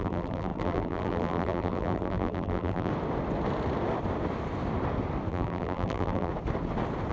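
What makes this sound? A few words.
wind and water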